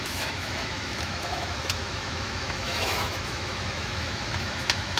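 A steady low hum with a few sharp knife taps on a plastic cutting board. About three seconds in comes a scrape as chopped cilantro is pushed off the board into the pot.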